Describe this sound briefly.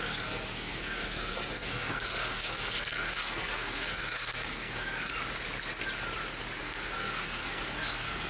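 Forest birds calling.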